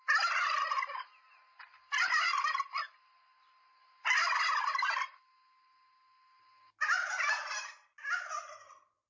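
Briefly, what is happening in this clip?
Domestic turkeys gobbling over and over, about sixteen separate gobbles with short gaps between them, some coming in quick pairs. A faint steady tone runs beneath, heard between the calls.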